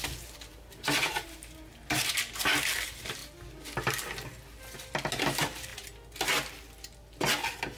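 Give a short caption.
Metal tongs clinking and scraping against a metal sheet pan as roasted potatoes are scooped and tipped onto a plate, in irregular bursts of clatter.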